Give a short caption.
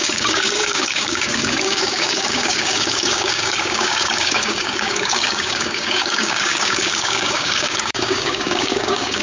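Tap water pouring steadily into a plastic basin full of fish.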